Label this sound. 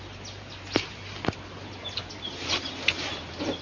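bird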